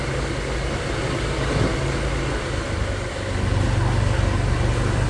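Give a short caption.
Motor scooter riding along, its engine running under a low, steady rumble of road and wind noise.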